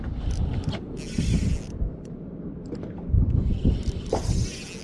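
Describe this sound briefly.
Spinning reel working against a hooked kingfish.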